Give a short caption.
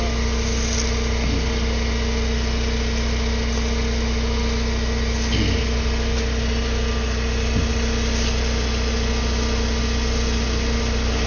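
Tow truck's engine idling steadily, a constant low rumble with a steady hum over it.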